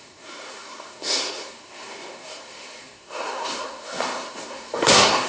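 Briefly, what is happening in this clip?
Sounds of a person moving out of sight: a few soft breaths and rustles.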